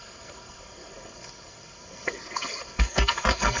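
A faint fabric rustle, then about three seconds in a quick cluster of sharp clicks and knocks as a steam iron is lifted off a pressing mat and set down after pressing a fabric strip.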